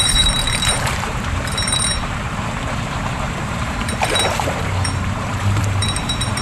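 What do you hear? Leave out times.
Fishing reel's drag buzzing in short runs as a hooked fish pulls line.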